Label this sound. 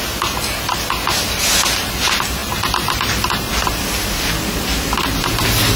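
clicking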